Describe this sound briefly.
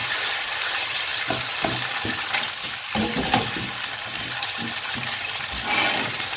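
Tomato-paste sofrito sizzling in a frying pan while a spatula stirs and scrapes it. There are many short knocks against the pan over a steady hiss.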